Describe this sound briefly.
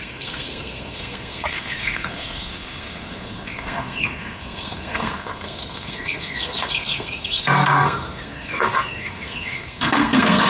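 Metal cooking pots and bowls clanking.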